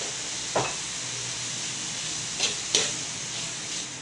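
A metal spatula stirs a milkfish-and-vegetable filling in a frying pan, scraping against the pan three times over a steady low sizzle.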